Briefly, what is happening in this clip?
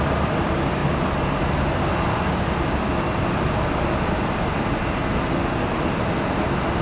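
Steady roar of airliner jet engines idling as the aircraft taxi, with a low even hum running under it.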